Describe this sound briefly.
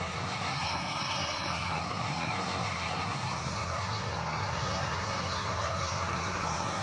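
Ural-4320 6x6 truck's diesel engine running as the log-loaded truck crawls through deep mud, getting steadily louder as it comes closer.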